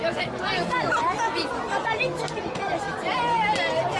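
Several players' voices calling and shouting on the pitch at once, overlapping, in a large indoor football hall.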